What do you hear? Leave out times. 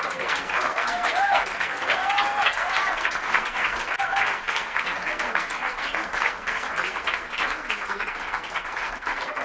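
Audience applauding.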